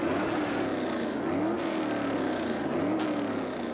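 Race car engines with a note that rises and falls several times over a steady rush of noise.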